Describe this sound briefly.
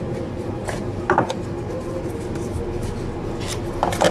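Gloved hands handling white packaging.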